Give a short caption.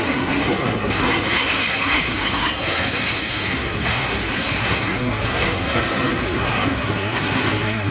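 Double-stack intermodal well cars rolling past close by: a steady rumble and clatter of steel wheels on the rails, with high-pitched wheel squeal coming and going as the train takes the curve.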